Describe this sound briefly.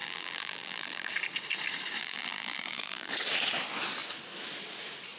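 Cross-country skis swishing on a groomed snow track as a skier glides downhill.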